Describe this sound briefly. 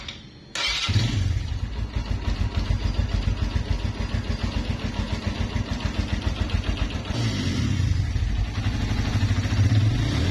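A Suzuki 150 motorcycle's single-cylinder engine being started: a short first try.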